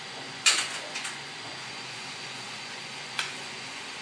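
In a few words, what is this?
dishes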